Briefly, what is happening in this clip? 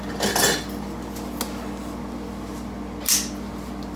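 A small knife scraping and clicking against the plastic shrink seal on an oil bottle's neck as it is cut away, the seal having no pull tab.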